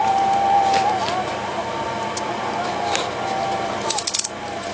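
Plarail toy model of a Keikyu 2100 series train running, its built-in sound unit playing the GTO-VVVF inverter sound as a steady tone with small pitch bends. There are a few clicks, and a quick clatter about four seconds in.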